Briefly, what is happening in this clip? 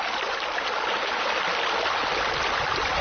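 Water from a raised spa spilling into a swimming pool: a steady splashing rush that slowly builds.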